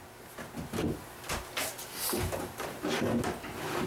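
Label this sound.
tool handling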